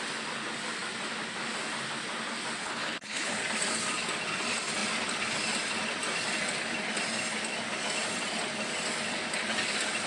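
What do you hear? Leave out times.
Screw-making cold heading machines running in a factory, giving a loud, continuous, rhythmic metallic clatter.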